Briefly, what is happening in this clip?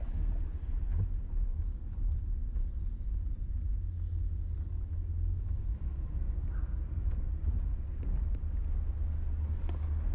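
1966 Ford Galaxie 500 under way, its 352 V8 and the road noise making a steady low drone.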